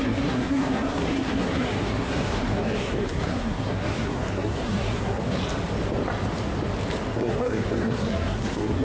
Der Mehlplatz liegt mitten in der Grazer Innenstadt zwischen Färberplatz und Glockenspielplatz. Es gibt mehrere Passagen zur Herrengasse, sowie zum Dom von Graz
Graz, Österreich, 8 January 2016